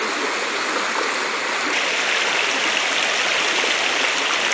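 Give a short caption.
Shallow rocky river rushing over stones in rapids, a steady rush of water.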